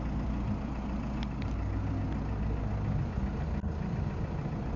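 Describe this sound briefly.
Volkswagen Transporter van's diesel engine idling steadily.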